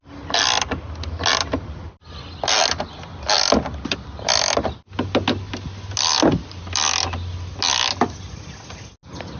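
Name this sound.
ratchet wrench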